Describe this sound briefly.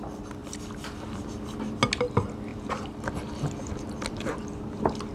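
Spoons clinking and scraping against ceramic plates and a glass soup bowl, with scattered small clicks of eating.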